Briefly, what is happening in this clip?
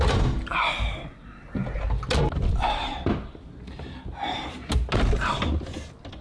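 Refrigerator door and the containers inside being handled: knocks and thuds of jars and cartons on the door shelves and the door being moved, with some indistinct voice between them.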